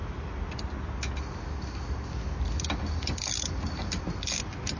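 Hand ratchet clicking in several short bursts, with single sharp clicks between them, while tightening the screws that hold the new fuel injectors; a low steady rumble lies underneath.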